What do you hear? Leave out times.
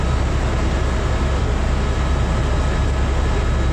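Helicopter cabin noise in steady cruise flight: a loud, even low drone from the rotor and engine with a thin steady whine above it.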